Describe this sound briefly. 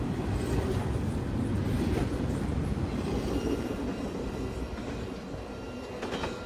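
Freight train rolling past close by.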